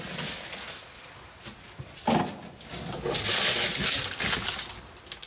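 Old car parts being handled and rummaged in a cardboard box: a single sharp knock about two seconds in, then a stretch of rustling and scraping.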